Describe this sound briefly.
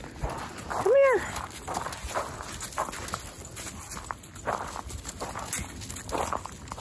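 Dog vocalising while playing.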